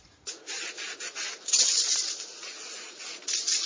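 Aerosol spray-paint can spraying in short hissing bursts, the longest about one and a half seconds in.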